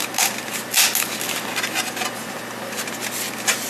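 Handling noise from a foam tail piece and a hobby knife: a few short, sharp clicks and scrapes in the first second or so, and a fainter one near the end.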